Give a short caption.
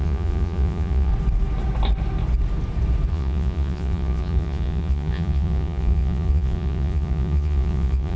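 Cabin noise of a jet airliner taxiing after landing: a steady low rumble with an even engine hum.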